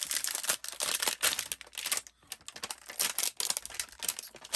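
Clear plastic packaging wrap crinkling and rustling as hands pull it away from a toy package, a dense run of sharp, irregular crackles.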